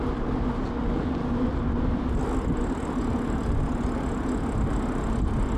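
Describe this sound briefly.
Bicycle rolling along pavement: a steady rumble of tyres and small knocks and rattles from the bike.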